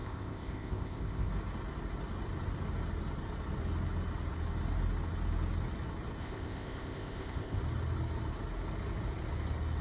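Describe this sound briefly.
City bus engines, among them an articulated Mercedes-Benz Citaro, running as the buses manoeuvre.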